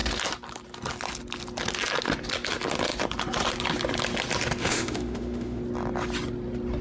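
Foil Pokémon booster-pack wrapper crinkling and tearing as it is pulled open by hand, for about five seconds; then the crackle stops, leaving only a faint steady hum.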